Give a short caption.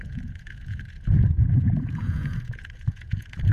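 Underwater.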